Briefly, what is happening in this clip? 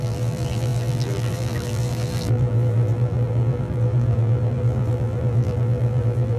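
Steady low machine hum of commercial kitchen equipment throughout.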